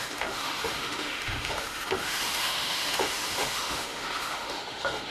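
Onion, tomato and spice masala frying in oil in a pan, sizzling steadily while a wooden spatula stirs it, with scattered taps and scrapes of the spatula against the pan. It is being fried until the oil separates from the masala. The sizzle turns suddenly louder just before the end.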